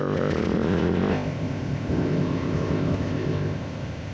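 A motor vehicle's engine passing close by, rising in pitch as it speeds up for about the first second and a half, then fading away with fainter engine noise behind it.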